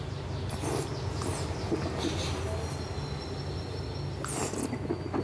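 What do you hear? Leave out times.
Red wine being swished and slurped in the mouth to rinse the palate, heard as a few short soft slurps and mouth noises over a steady low hum.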